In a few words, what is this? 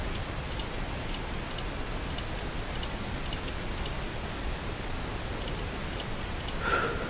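mouse click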